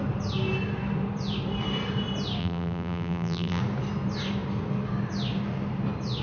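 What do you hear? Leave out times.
Bird chirping.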